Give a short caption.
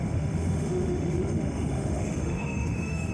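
Freight cars rolling slowly past at close range: a steady rumble of wheels on rail with metal wheels squealing in shifting high tones that come and go throughout.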